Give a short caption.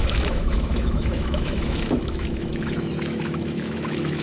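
Cast net full of live pilchards being emptied over a boat's bait well: water pouring and splashing. Later come short irregular wet slaps and taps as baitfish land and flop on the deck.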